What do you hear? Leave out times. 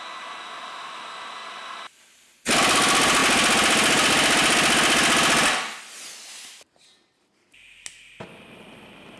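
Handheld gas blowtorch flame hissing steadily as it heats a seized bolt and flange on the engine's front to loosen them.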